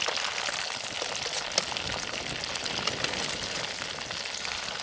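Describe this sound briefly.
Whole quail deep-frying in hot oil in an aluminium pan over a wood fire, giving a steady crackling sizzle.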